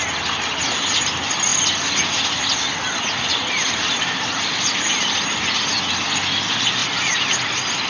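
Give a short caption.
A large flock of birds perched in a tree, calling all at once: a dense, unbroken chatter of many overlapping short chirps and squeaks.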